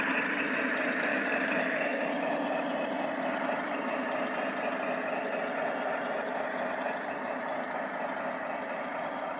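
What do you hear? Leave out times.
LGB G-scale Alco diesel model locomotive running along snow-covered garden-railway track with a steady mechanical drone.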